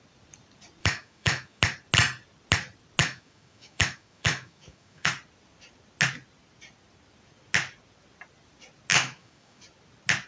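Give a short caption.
Loudspeaker popping as a coupling capacitor's lead is tapped repeatedly against the output terminal of a switch-mode power supply, each touch charging the capacitor through the speaker coil. About seventeen sharp, irregular pops, with no hum between them.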